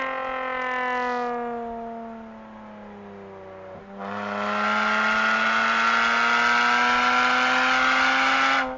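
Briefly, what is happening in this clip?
Toyota Camry V6 with a straight-pipe exhaust under hard acceleration: four full-throttle pulls, each rising in pitch, with the engine note dropping and quieting between them as the throttle is lifted and gears change.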